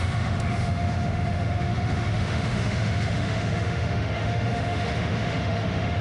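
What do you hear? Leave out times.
CSX freight diesel locomotives passing at speed.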